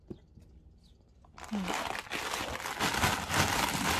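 A small tap, then from about one and a half seconds in, loud continuous crinkling of plastic packaging as a bag of plastic-wrapped artificial succulents is handled and opened.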